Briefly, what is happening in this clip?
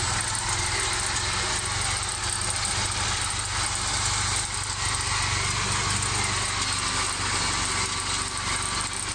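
IMT 539 tractor's three-cylinder diesel engine running steadily under load while its Kuhn mower cuts tall grass, with a hiss of cutting and thrown clippings over the engine drone.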